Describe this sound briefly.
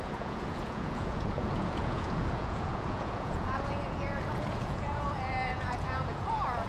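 Steady low rumble of wind on a kayak-mounted camera microphone.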